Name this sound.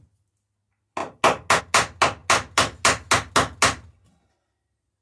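hammer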